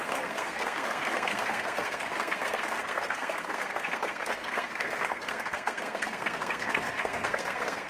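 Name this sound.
applause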